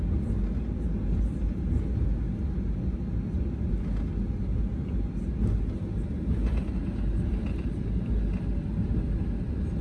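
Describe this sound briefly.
Steady low rumble inside the cabin of a Boeing 737-800 taxiing: its CFM56-7B engines at low taxi power and the wheels rolling over the taxiway.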